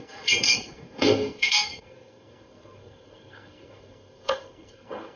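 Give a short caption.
Ceramic serving dish being handled.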